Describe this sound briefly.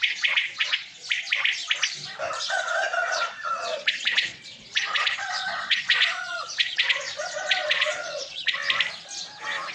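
Many caged quails calling at once, a dense chorus of quick, repeated high calls, with some lower calls now and then. The birds are kept as callers to draw in wild quail for the hunt.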